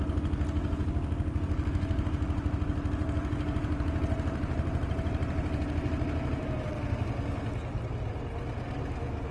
Baoyang Branch Rd, Baoshan Qu, Shanghai Shi, China - Noisy barge in cruise terminal
A simple barge steered by one man and driven by an old retrofitted motor, used to transport passengers in the terminal. We can hear the change of gears. Sound of nearby clapping water
Une barge rudimentaire, pilotée par un homme et équipé d’un ancien moteur, bruyant. La barge est utilisée pour transporter des passagers dans le terminal. On peut entendre les changements de vitesse du moteur. Bruit d’eau sur la berge.